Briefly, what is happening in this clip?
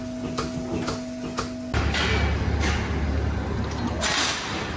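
Robotic milking unit running.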